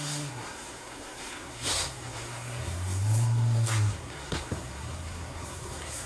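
A few sharp clicks and light knocks of kitchen handling at a wooden cutting board, around the middle, over a low steady hum.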